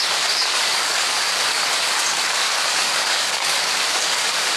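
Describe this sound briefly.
Steady rainfall, a dense even patter, from a rain ambience track. A few faint, short high chirps come through now and then.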